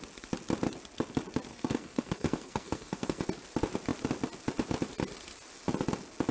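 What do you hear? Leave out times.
Aerial fireworks.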